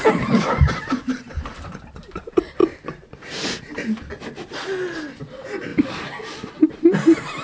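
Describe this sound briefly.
People laughing, snickering and chuckling.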